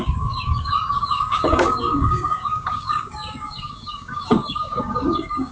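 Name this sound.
birds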